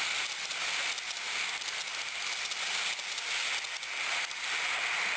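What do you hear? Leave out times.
Model train rolling past on layout track: a steady hissing, crackling run of wheel and motor noise.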